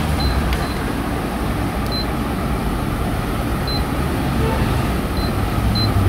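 Control-panel key beeps from a Canon imageRUNNER Advance 6255 copier's touchscreen: about six short, high beeps at one pitch, each as a button is pressed, with a few faint clicks, over a steady low hum.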